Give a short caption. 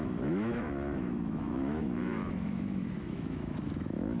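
Motocross bike engine, heard from on board, revving up and down over and over as the rider accelerates, shifts and rolls off the throttle around a dirt track.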